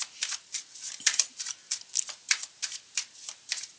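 Deck of tarot cards being shuffled in the hands: a quick, uneven run of soft card snaps and flicks, about five or six a second.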